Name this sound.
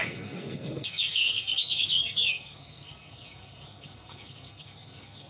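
songbird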